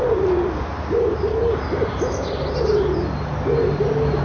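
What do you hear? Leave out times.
A pigeon cooing over and over in low phrases of several notes.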